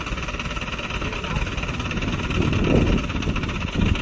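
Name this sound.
crane engine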